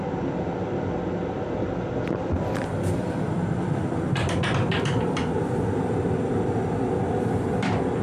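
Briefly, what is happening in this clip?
Steady rumble and hum of an M7 railcar as heard inside its restroom, with a handful of sharp clacks and knocks as the black plastic toilet seat is handled and raised.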